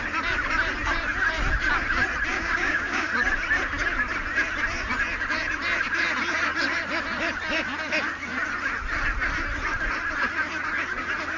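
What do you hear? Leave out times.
A large flock of domestic ducks quacking and chattering together, many overlapping calls in a steady, continuous din.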